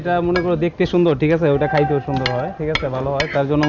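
Pigeon pieces sizzling on a barbecue grill, with metal tongs clicking against the grill several times, over a pitched, tune-like sound that holds notes and steps between them.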